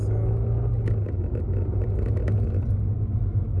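Steady low rumble of a car in motion, heard from inside the cabin: engine and road noise.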